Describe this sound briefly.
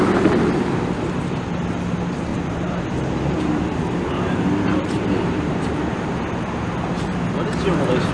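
Downtown street traffic at an intersection: cars idling and passing in a continuous low rumble.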